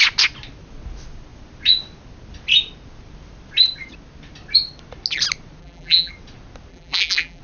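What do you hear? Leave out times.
A budgerigar chirping and chattering at its reflection in a mirror: scattered short chirps and sharp clicks.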